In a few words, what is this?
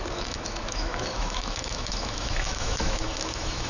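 twigs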